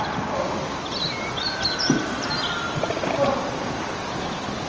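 A few short, high bird chirps between about one and three seconds in, over a steady background hiss, with a single soft knock about two seconds in.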